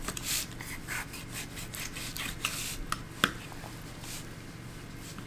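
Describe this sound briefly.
Kitchen knife slicing and scraping through a raw bison heart on a plastic cutting board.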